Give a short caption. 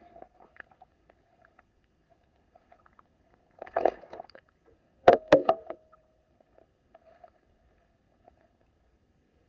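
A spinning reel being wound in while a hooked bass splashes at the water's surface, with sharp clicks and knocks in among the splashing.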